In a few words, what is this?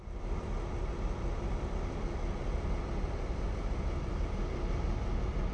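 train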